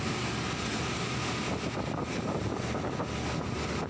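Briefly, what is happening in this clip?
Heavy diesel machinery running steadily, with a low drone and a thin steady whine on top, while strong wind buffets the microphone.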